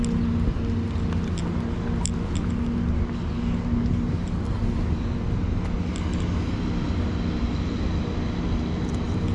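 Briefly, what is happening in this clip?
A steady engine drone with a low rumble underneath.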